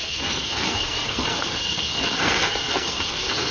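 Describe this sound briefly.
Blue plastic tarpaulin rustling and crinkling as it is pulled and draped over a stick frame, with a few sharper crackles, over a steady high-pitched tone.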